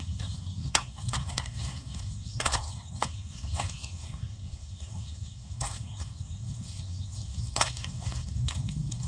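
Scattered light clicks and rustling as bamboo rat traps are handled and gathered up, over a low steady rumble.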